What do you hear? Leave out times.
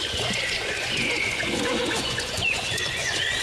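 Nature-sound opening of birds singing and chirping, with a horse whinnying. A single low thud comes late on.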